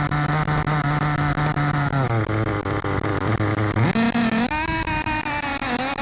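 Nitro engine of a Losi 8ight buggy running close to the microphone. It holds steady revs, eases off about two and a half seconds in, then revs up sharply about four seconds in and holds the higher revs.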